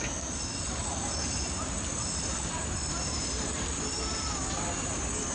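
Tropical forest insect chorus: several insects, likely cicadas or crickets, keep up high-pitched droning at different pitches, one of them repeating a short note over and over at a steady pace. A few faint whistling calls come in around the middle.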